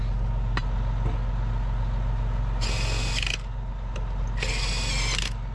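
Cordless impact wrench run in two short bursts, about three seconds in and again near the end, on the lug nuts of a harrow wheel during a change of a popped tire. A steady low hum continues underneath.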